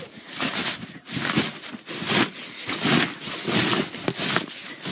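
Someone bouncing on an ice-covered trampoline: a run of rough, noisy bursts about every two-thirds of a second, following the rhythm of the jumps.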